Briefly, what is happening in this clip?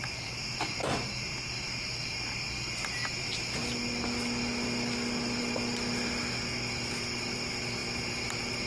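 Microwave oven being loaded and started.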